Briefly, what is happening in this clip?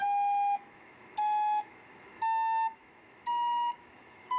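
3D-printed piccolo organ pipes on a busker organ windchest, sounded one at a time by push-button valves: short, high, pure notes stepping up and back down a scale.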